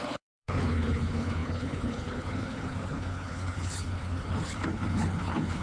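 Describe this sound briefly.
Excavator diesel engines running.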